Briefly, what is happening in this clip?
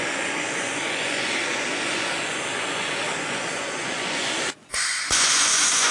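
Aluminum being MIG welded.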